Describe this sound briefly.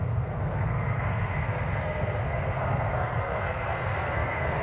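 Boeing 767 freighter's twin jet engines at high power as it rolls along the runway.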